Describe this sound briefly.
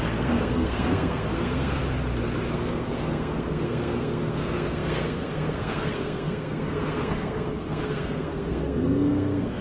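Sea-Doo RXT-X 300 personal watercraft's supercharged three-cylinder engine running at speed, its pitch climbing and falling several times as the throttle changes.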